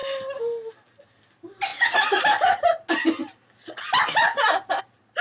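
Girls laughing and giggling in several bursts.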